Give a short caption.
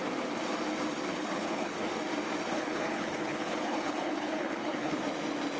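Beech 1900D's twin Pratt & Whitney PT6A turboprop engines running, a loud steady turbine whine over propeller noise, as the aircraft begins to taxi.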